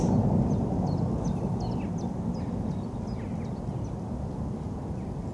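A low rumble fading away, with a bird calling a quick series of short, high, falling chirps over it.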